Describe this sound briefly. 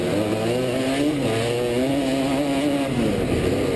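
1977 SWM 250RS two-stroke motocross engine ridden hard, its pitch climbing and dropping again and again as the rider opens and shuts the throttle and shifts through the gears.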